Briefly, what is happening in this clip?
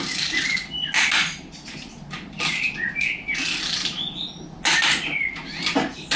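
Hand ratchet wrench working bolts in repeated short strokes.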